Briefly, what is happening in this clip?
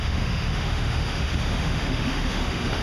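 Offshore sportfishing boat underway: a steady mix of wind buffeting the microphone and wake water rushing past the hull over a low rumble.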